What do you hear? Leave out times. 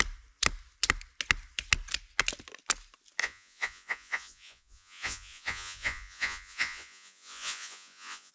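Firewood being chopped.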